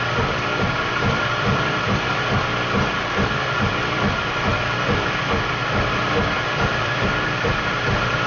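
Vertical milling machine taking a heavy cut in steel: a steady machining noise with a high whine and a low pulse repeating a few times a second.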